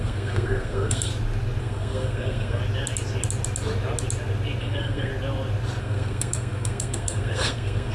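Computer keyboard typing and mouse clicking in short irregular bursts, quiet, over a low steady hum.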